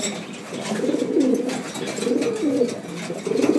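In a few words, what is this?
pigeon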